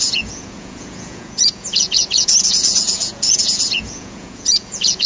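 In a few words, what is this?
sunbird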